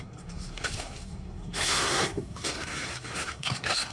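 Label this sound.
plastic model parts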